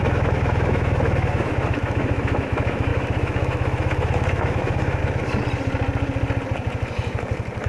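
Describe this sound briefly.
BMW R80RT's air-cooled flat-twin engine running at low revs as the motorcycle creeps along a gravel track, gradually getting quieter as the bike slows to a stop.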